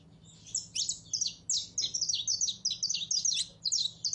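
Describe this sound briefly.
Saffron finch singing.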